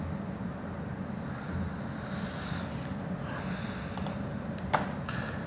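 Steady low hum and hiss of background room noise picked up by the narration microphone, with a few faint rustles and a single sharp click about five seconds in.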